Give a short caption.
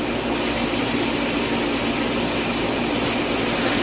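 Steady mechanical hum with a constant low drone, from a running machine such as a fan or air-conditioning unit.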